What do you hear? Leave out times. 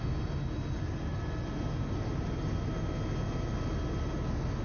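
Steady drone of a helicopter's engine and rotors heard from inside the cabin.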